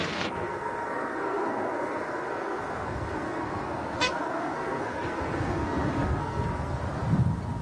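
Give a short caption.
Tu-22 jet bomber cockpit noise: a loud, dense rush with rapid rattling.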